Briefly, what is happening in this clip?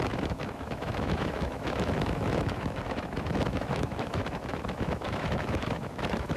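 Heavy wind buffeting the microphone while riding a Lifan Lycan V16 fuel-injected V-twin cruiser motorcycle at road speed, with a steady engine note underneath.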